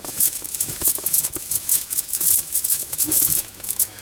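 A dry-erase whiteboard being wiped clean: a quick, irregular run of scratchy rubbing strokes.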